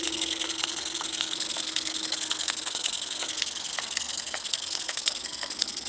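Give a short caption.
Bing vertical live-steam toy engine with a fixed cylinder running steadily: a rapid, even ticking clatter of its strokes and moving parts over a hiss, while it drives belt-driven line-shafting pulleys.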